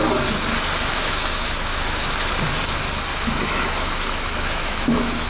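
Chopped onion and garlic sizzling steadily in olive oil in a frying pan over low-medium heat, stirred with a wooden spoon, giving a few soft scrapes and taps.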